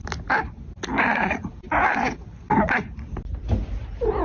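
Domestic cat vocalizing: a few short breathy calls without a clear pitch, then near the end a long wavering meow that rises in pitch.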